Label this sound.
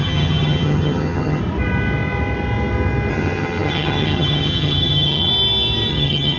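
car horn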